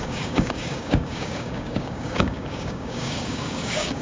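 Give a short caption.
A soft-top window's fabric and plastic lower retainer being worked by hand into the body rail: faint rustling with many small clicks and taps.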